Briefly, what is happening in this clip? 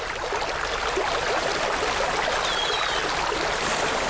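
Rushing water, fading in gradually, with a few faint high chirps.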